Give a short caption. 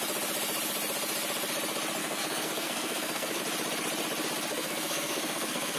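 Engine-driven sawmill with a 60 cm zigzag-toothed circular blade running steadily, with a fast even pulsing engine note, while a squared timber beam is fed through the blade and cut.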